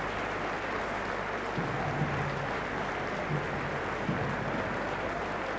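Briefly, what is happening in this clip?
Boxing crowd applauding steadily, a dense wash of clapping.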